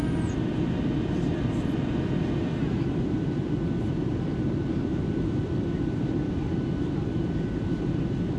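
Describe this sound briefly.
Boeing 737-700 cabin noise heard from a window seat over the wing: a steady, deep roar of the jet engines and airflow in flight.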